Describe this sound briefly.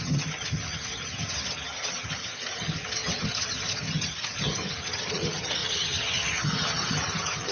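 Paniyaram batter sizzling in oil and ghee in a paniyaram pan, with a spoon clicking and scraping against the pan as the paniyarams are turned.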